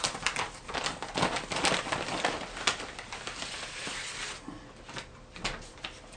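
Plastic mailing bag crinkling and rustling as it is opened and handled. About two-thirds of the way through, the crinkling thins to a few separate crackles as the contents are pulled out.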